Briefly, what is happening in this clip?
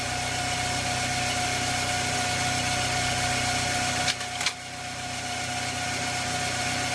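Automatic screw machine (auto lathe) running steadily while turning a pin from steel bar under flowing cutting oil: a constant machine hum with a steady whine.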